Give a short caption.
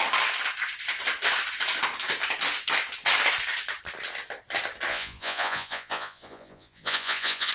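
Plastic water bottle toy being crunched and crinkled by a dog chewing and pawing at it: rapid, irregular crackling crunches.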